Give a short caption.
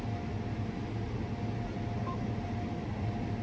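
John Deere S660 combine harvester running under load as it harvests standing corn, heard from inside the cab.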